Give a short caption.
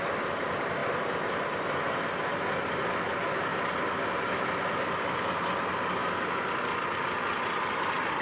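2000 Kenworth W900 semi's diesel engine running with a low rumble as it pulls a trailer slowly across the lot.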